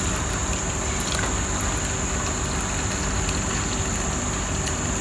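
Pot of thick soup simmering on a gas stove: a steady, low bubbling hiss, with a steady high cricket trill behind it and a few faint clicks.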